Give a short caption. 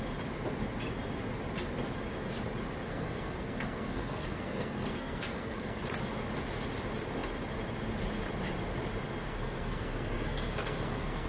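Interior sound of a Hong Kong double-decker electric tram.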